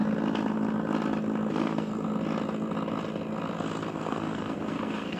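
Hornby OO gauge Eurostar model train running along the track: a steady electric motor hum over running noise, slowly fading a little.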